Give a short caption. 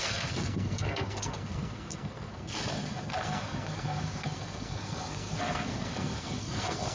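JCB 3DX backhoe loader's diesel engine running steadily under the work.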